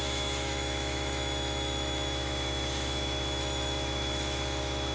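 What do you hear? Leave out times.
Giraffe Tools Grandfalls electric pressure washer running steadily under load, its motor and pump humming without a break while it feeds a foam cannon, with the hiss of the foam spray.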